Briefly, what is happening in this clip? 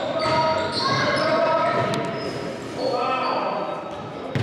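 Basketball game in a gym hall: players' indistinct shouts and calls, with a basketball bouncing on the hardwood court, all echoing in the hall.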